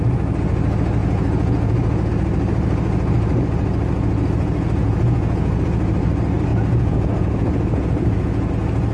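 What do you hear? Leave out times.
Kelotok river-taxi boat's diesel engine running steadily under way, with water rushing in the churning wake.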